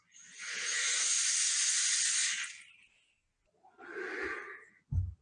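A long, even hiss of air being drawn through a sub-ohm vape (Drop Dead dripping atomizer with a 0.1 ohm coil at 83 watts), followed a second later by a shorter, softer hiss of the vapour being exhaled. Two short low thumps come near the end.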